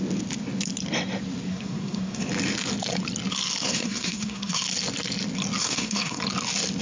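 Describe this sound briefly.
Close-miked chewing of a Jamaican beef patty: the flaky browned pastry crust crunches and crackles steadily between the teeth, with a few sharper, louder crunches standing out.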